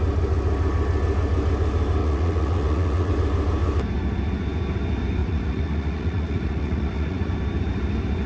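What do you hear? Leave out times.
Leopard 1 tank engines, the 37.4-litre ten-cylinder 830 hp diesel, running steadily with a deep, even rumble.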